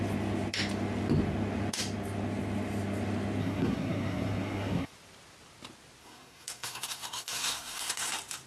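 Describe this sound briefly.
Small electric motor of an airbrush painting setup humming steadily.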